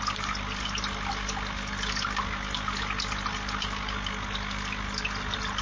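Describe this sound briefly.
Aquarium water trickling and bubbling steadily, a constant patter of small bubble pops and drips, over a low steady hum.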